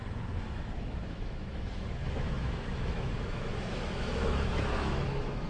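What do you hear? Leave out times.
Street traffic.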